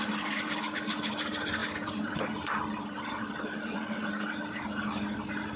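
Hand tool scraping and rubbing over leather-hard clay: quick scratchy strokes for the first few seconds with a couple of sharper clicks, then quieter smoother rubbing. A steady low hum runs underneath.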